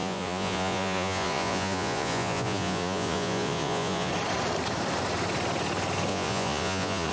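Gas-powered golf cart's small engine running at a steady speed while the cart is driven, a constant low drone with road noise.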